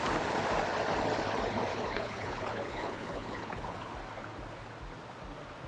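Water rushing steadily down a small cascade over granite boulders into a rock pool, growing gradually quieter after about two seconds.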